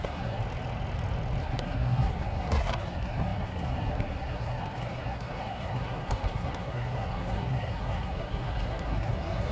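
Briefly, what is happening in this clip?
Steady wind rush on the microphone and tyre noise from a road bike riding along, with a few sharp knocks.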